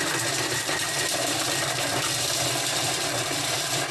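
Thermomix running its blade at speed 5 to chop slices of chorizo: a steady whir with a rapid clatter of pieces against the blade and bowl, cutting off suddenly near the end.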